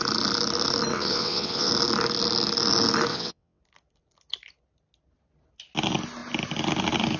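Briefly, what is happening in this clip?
Electric hand mixer with wire beaters running in a glass bowl, creaming butter and sugar.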